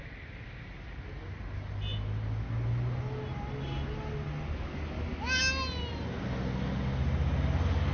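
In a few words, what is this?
vehicle engine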